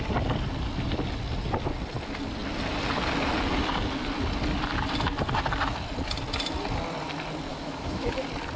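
Wind buffeting a handlebar camera microphone on a moving mountain bike, a heavy low rumble with scattered clicks and rattles from the bike on the dirt trail. The rumble drops off about seven seconds in as the bike slows.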